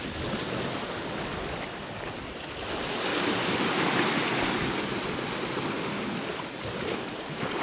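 Sea waves washing against a rocky shoreline: a steady rush of surf that swells about three and a half seconds in.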